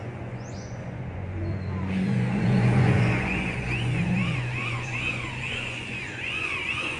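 Handheld electric power tool working a plywood sheet. Its motor whine starts about one and a half seconds in and rises and falls over and over.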